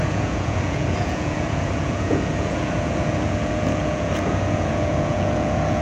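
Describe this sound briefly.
A small wooden motorboat's engine droning steadily, a constant pitched hum over an even rushing noise.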